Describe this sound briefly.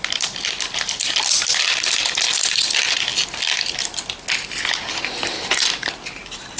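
A knife cutting and scraping the plastic shrink seal around a plastic vitamin bottle's cap.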